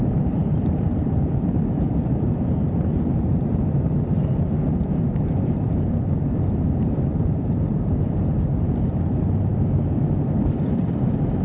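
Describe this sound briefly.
Steady low roar of engine and airflow noise inside the cabin of an Airbus A321 with CFM56 engines, with no change in pitch or level.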